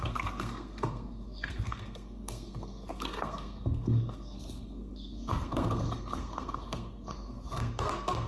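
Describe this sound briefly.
Juice poured from a carton into a glass, with irregular clicks and knocks of the carton and glass being handled on a table.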